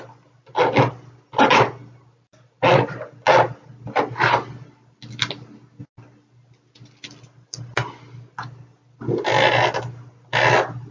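A paint marker scratching over a plastic storage bin lid in separate strokes, about one a second, with a quieter spell in the middle holding a few light clicks as the pen is shaken.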